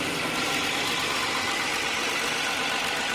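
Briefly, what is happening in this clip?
Narrow-gauge diesel locomotive engine running steadily as it hauls a train of wooden freight wagons slowly past, with the wagons rolling on the track.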